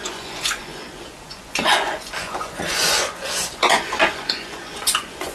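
Chopsticks tapping and scraping on a nearly empty ceramic plate: a scatter of light clicks and short scrapes, with louder ones about one and a half and three and a half seconds in.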